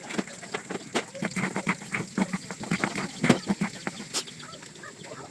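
A metal ladle clinks and scrapes against a metal pan as a foamy liquid is stirred, with a few sharp knocks, the loudest about three and a half seconds in. Chickens cluck in short bursts through the middle.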